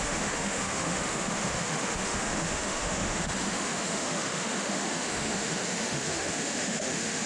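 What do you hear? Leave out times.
A small waterfall cascading down a mossy rock face, its falling water rushing steadily and evenly.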